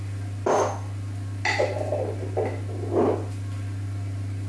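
Spoon clinking and scraping against a tahini jar and bowl as tahini is spooned out: one sharp clink about a second in, then a few softer scrapes and taps, over a steady low hum.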